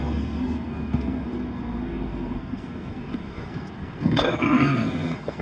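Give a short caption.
Car engine and tyre noise heard from inside the cabin while driving slowly.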